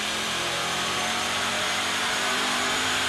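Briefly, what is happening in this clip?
Turbocharged 6.8-litre LS V8 stroker, built on a cast-iron LQ9 block, running loud at raised revs held fairly steady, with a thin high whine over it.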